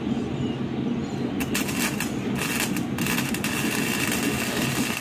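Gasless flux-core MIG welder (Powerhouse) arc crackling and sputtering during a weld. It starts about one and a half seconds in and cuts off shortly before the end, over a low steady machine hum.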